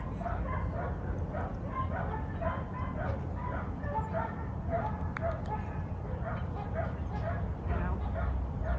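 A dog barking repeatedly in quick, even succession, about three short high yips a second, without a break.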